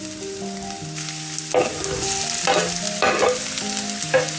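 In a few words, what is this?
frying pan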